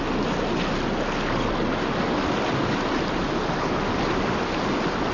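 River current rushing past, a steady, even noise of flowing water.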